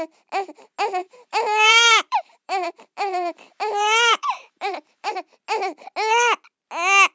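A baby crying: short, rapid sobbing cries, a few each second, broken by three longer wails, the loudest about one and a half seconds in.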